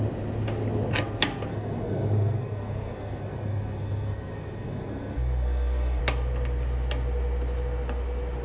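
A few sharp metal clicks and taps as hex keys work the mounting bolt of a Shimano Altus rear derailleur into the frame's derailleur hanger, over a low steady hum that gets heavier about halfway through.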